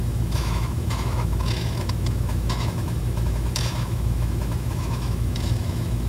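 Black marker tip scratching on paper in about six short strokes, with a steady low hum underneath.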